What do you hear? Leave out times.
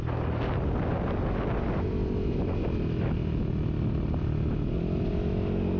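Yamaha Aerox 155 scooter engine running at road speed, its note dipping and rising again several times as the throttle is eased and reopened, with wind buffeting the microphone.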